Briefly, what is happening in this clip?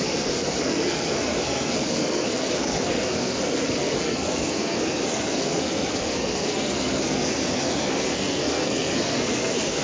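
Steady, even rush of a waterfall and the white-water rapids of a mountain stream.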